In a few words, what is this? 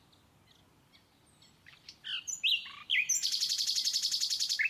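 songbird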